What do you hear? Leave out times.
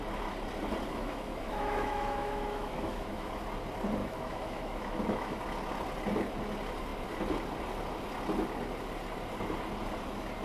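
KA Taksaka passenger train running along the track: a steady rumble with wheels clicking over the rail joints.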